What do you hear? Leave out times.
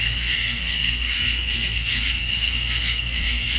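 A chorus of night insects chirping without a break at two high pitches, a fast pulsing trill, over a low steady hum.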